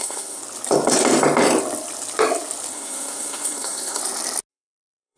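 Metal spoon knocking and scraping against a steel pot while mutton and tinday are stir-fried (bhuna), over a steady hiss. There is a knock at the start, a quick cluster of clatters around one and a half seconds in, and another knock about a second later. The sound cuts out briefly near the end.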